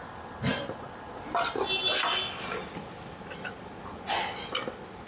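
Steel transfer case parts clinking and knocking as they are handled and fitted together: a few sharp clicks, a brief run of metal clatter with a short ring about one and a half seconds in, then more knocks near the end.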